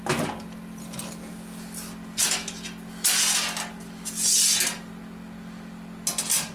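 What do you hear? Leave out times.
Metal clinks and clacks of valve springs, retainers and keepers being fitted to a Chevy 5.7 Vortec cylinder head with a bench-mounted lever valve spring compressor. They come in scattered clusters of sharp knocks over a steady low hum.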